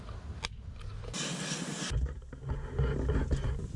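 Strong wind rumbling and buffeting on the microphone, with one sharp plastic click near the start as the berley container is handled.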